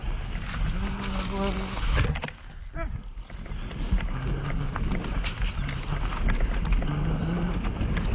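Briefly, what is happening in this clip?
Mountain bike ridden fast down a dirt trail: wind rushing over the camera microphone with a constant rumble of tyres on dirt and frequent clicks and knocks from the bike rattling over bumps and rocks.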